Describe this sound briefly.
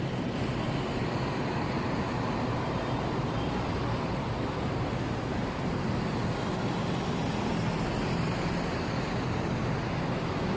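Steady city street traffic: cars passing below with a continuous low hum of road noise.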